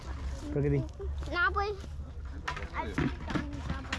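A child's high voice saying a couple of short words, then a few short sharp clicks in the second half, over a steady low rumble.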